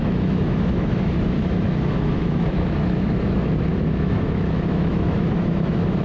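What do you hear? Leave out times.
Quarter midget's small single-cylinder engine running steadily under way, heard close up from the car's onboard camera, with a steady rush of noise under it and other quarter midgets running nearby.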